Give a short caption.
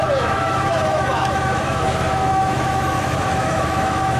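A siren-like tone held on one steady pitch.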